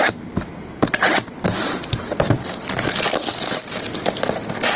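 Cellophane shrink wrap being slit with a blade and pulled off cardboard trading-card boxes: crinkling and scraping with sharp clicks and knocks as the boxes are handled.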